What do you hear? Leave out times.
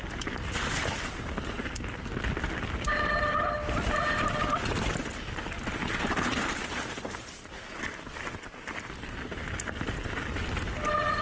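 Mountain bike running fast down a rough gravel trail: steady tyre crunch over stones with rattling from the bike.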